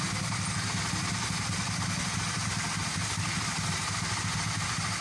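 Honda RS150R's single-cylinder 150 cc engine idling steadily.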